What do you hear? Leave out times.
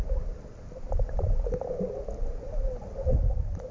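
Muffled underwater rumbling and gurgling picked up by a camera in a waterproof housing carried by a snorkeler.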